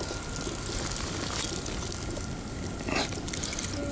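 Soft crackling and rustling with a few light clicks as a rubber-coated landing net holding a pike is handled.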